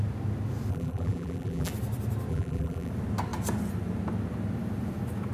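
A few light clicks and taps of a metal dough scraper against a plastic dough proofing box, over a steady low hum.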